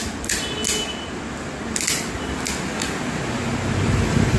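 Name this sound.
puri shell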